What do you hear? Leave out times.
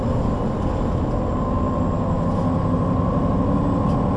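MAN NL 263 low-floor city bus running in service: its six-cylinder diesel engine and drivetrain hum steadily, the pitch shifting a few times as the engine speed changes. A faint high whine wavers above it.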